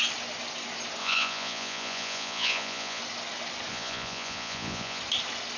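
Pet parrots giving short squawks, four in all, spaced a second or more apart, over a steady hiss and a faint low hum.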